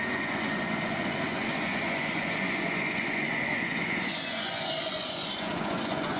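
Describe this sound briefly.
Small petrol engine driving a tilting-table circular saw for firewood, running steadily with the blade whining. Several times a log is pushed into the blade and cut through with a loud rasp. The engine is turning only a little above idle, too slowly to give its full power.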